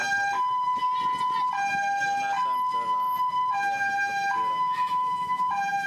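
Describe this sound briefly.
Two-tone hi-lo siren alternating steadily between two pitches throughout, with voices of a crowd walking along underneath.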